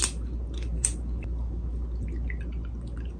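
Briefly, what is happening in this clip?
Close-up eating: chewing with scattered sharp clicks and crunchy bites of food.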